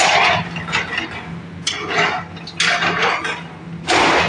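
Building demolition by excavator: irregular crashes and clatter of breaking concrete and metal debris falling, four main hits, the loudest about four seconds in, over the steady low hum of the machine's engine.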